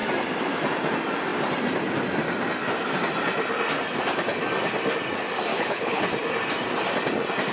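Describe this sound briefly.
Container wagons of a freight train passing close by at speed: a steady rolling rumble with wheels clattering over the rail joints in a continuous stream of clacks.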